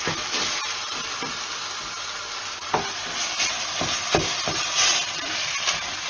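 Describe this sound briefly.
Onion, peppers, tomato and grated boiled potato frying in a stainless steel pot with a steady sizzle. A wooden spoon stirs through them, making frequent scrapes and knocks against the pot.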